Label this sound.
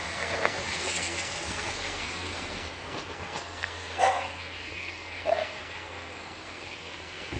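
ambience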